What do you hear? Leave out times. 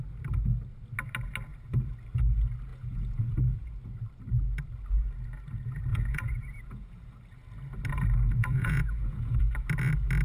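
Noise aboard a J/24 keelboat under sail: a steady low rumble of wind and water with frequent short knocks and clicks.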